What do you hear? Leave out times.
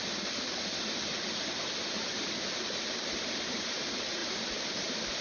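Shallow forest stream splashing down small cascades over rocks and mossy fallen logs: a steady, even rush of water.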